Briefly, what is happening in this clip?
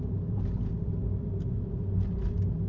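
Road and engine rumble heard from inside a moving car's cabin.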